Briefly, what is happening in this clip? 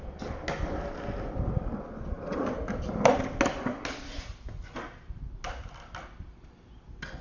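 Skateboard wheels rolling over a concrete floor, with several sharp clacks of the board.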